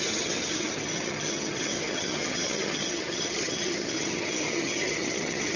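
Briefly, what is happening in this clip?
Student-built drum coffee roaster running, with a steady motor and fan hum.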